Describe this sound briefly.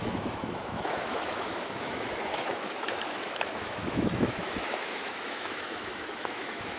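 Small harbour waves washing and swirling against a rock ledge, rising and falling in surges.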